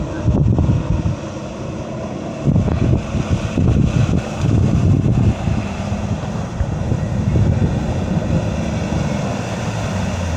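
Off-road 4x4's engine running under load as it drives through shallow water and mud toward the listener, the drone steadier and stronger in the second half. Gusts of wind buffet the microphone in the first half.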